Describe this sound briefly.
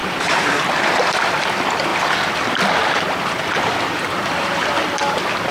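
Water splashing and trickling steadily over rock, with scattered sharp ticks now and then.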